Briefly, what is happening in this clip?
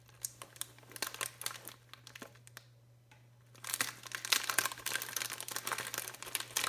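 Plastic film wrapper of an Oreo cookie packet crinkling in gloved hands.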